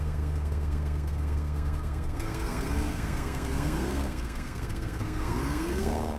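Two-stroke engine of a Quicksilver ultralight running on the ground, steady at first, then rising and falling in pitch several times from about two seconds in as the throttle is worked, with a last rise before it fades out.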